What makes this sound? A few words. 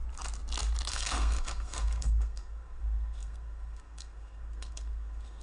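card pack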